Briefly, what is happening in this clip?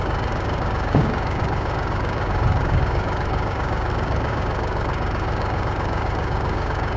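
Three-cylinder tractor diesel idling steadily, with a few short, dull thumps scattered through it.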